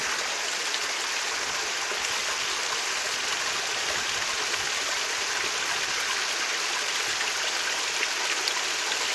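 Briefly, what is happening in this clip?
Steady running water from a garden pond's water feature, trickling and splashing without a break.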